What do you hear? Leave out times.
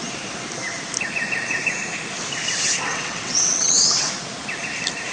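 Forest ambience of small creatures calling.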